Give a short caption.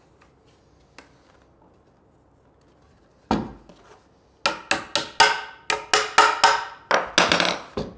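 Hand hammer tapping on a wooden workpiece.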